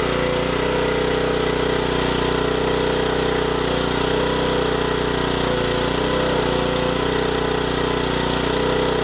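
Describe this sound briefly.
Small portable generator's engine running steadily under a 1000-watt load.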